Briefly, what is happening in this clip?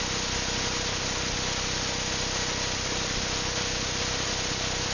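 Steady recording hiss with a faint constant electrical hum and no other sounds.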